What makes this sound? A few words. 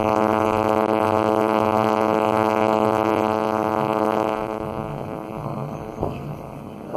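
buzz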